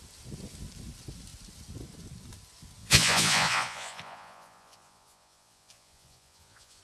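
A single muzzleloader rifle shot about three seconds in, sudden and loud, its boom rolling away and fading over the next two seconds. Faint low rustling comes before it.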